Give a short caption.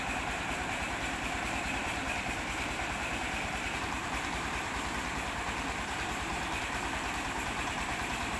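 Engine-driven mobile rice milling machine running steadily while milling rice: a continuous mechanical drone with a fast, even beat.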